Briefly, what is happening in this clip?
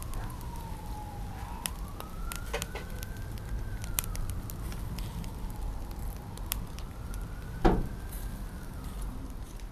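Emergency vehicle siren wailing.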